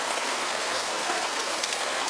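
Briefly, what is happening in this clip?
Hail and heavy rain coming down on market stall awnings and the wet pavement: a steady, dense patter of countless small hits.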